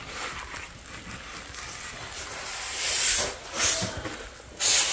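Flat steel trowel scraping over wet cement-based floor patch compound, three short rasping strokes in the second half, smoothing out trowel marks.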